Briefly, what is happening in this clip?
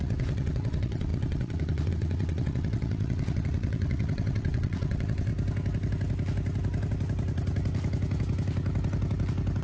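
CFMOTO side-by-side UTV engine idling steadily through its custom exhaust, heard close up under the machine by the exhaust pipe.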